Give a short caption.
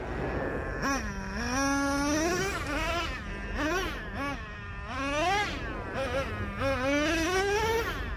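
The small two-stroke nitro engine of a Traxxas Revo 3.3 RC monster truck, fitted with an OS Max carburetor, revving hard again and again.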